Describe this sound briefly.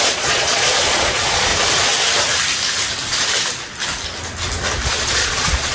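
Pen tip scratching on paper as a drawing is worked in.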